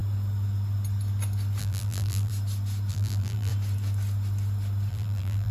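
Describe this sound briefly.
A steady low hum.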